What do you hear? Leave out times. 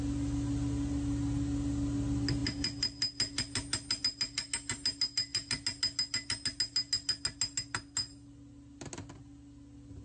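A steady low hum.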